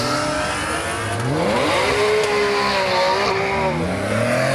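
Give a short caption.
High-performance car engines revving hard on a track, the pitch climbing and dropping again and again through gear changes and lifts off the throttle as cars accelerate and slow.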